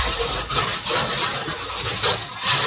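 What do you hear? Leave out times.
Charcoal stick scraping across drawing paper in quick, irregular shading strokes, with a low rumble underneath.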